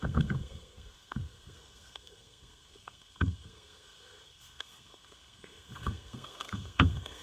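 Handling knocks on the upturned plastic hull and wheel of a layout duck boat: a handful of separate dull thumps with pauses between them, the loudest near the end.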